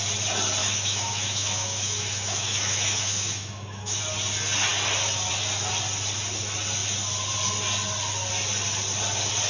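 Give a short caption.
Water spraying from a handheld bidet sprayer onto a ceramic tile floor, rinsing off suds.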